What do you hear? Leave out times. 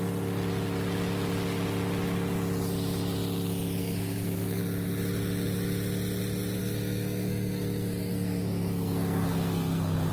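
Snowcat engine running steadily as the machine drives over snow.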